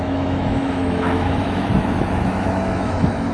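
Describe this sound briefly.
A diesel engine running steadily at one constant pitch, a low drone over a rough, noisy background.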